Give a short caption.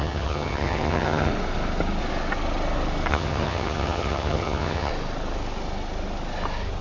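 Helicopter running steadily, its engine and rotor a constant deep drone with a few steady low tones.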